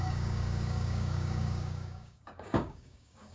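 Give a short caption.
2021 Ford Bronco engine running with a steady low drone as the truck reverses slowly.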